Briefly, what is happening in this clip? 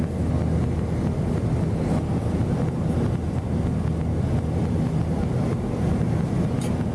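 Steady cabin noise of an Airbus A320-212 in its initial climb after takeoff: the wing-mounted CFM56-5A3 turbofans running at climb thrust, a loud even low drone with a steady hum and rushing air over it.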